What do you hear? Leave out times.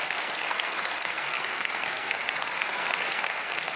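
Audience applauding steadily: the dense, even clatter of many hands clapping.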